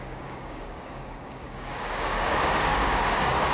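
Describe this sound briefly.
Class 165 diesel multiple unit's underfloor diesel engines running loudly in a steady drone, with the engine note wavering as the train pulls away from the platform.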